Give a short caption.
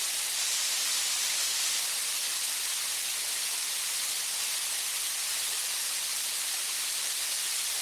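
Waterfall pouring down a rock face: a steady, bright rushing hiss of falling and splashing water, with no change throughout.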